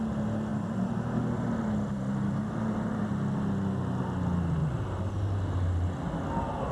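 Super stock diesel pulling tractor's multi-turbocharged engine running flat out under load as it hauls the weight sled down the track. Its steady tone drops sharply in pitch about four and a half seconds in.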